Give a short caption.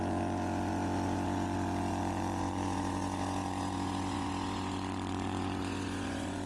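Kawasaki VN2000 cruiser's big V-twin engine revved hard during a burnout.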